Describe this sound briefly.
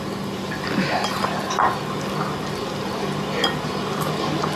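Wooden chopsticks clinking and tapping against a bowl as noodles are stirred and lifted: a handful of separate sharp clicks.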